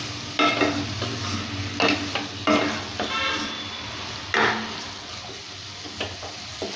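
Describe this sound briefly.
A wooden spatula scraping and tapping in a nonstick pan, stir-frying sliced mushrooms and vegetables in soy sauce.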